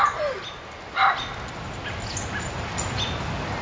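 A dog barks faintly twice, once at the very start and again about a second later, with faint high chirps behind.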